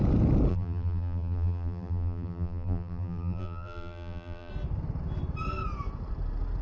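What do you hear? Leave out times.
Royal Enfield Hunter 350's single-cylinder engine running under way, mixed with loud wind rush.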